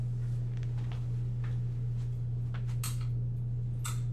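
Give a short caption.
Wall light switches clicking off.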